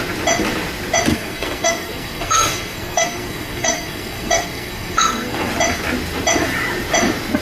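Metronome clicking steadily at about 90 beats a minute, with a higher-pitched accented click on every fourth beat marking the bar.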